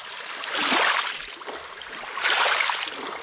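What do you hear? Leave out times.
Fish being cleaned.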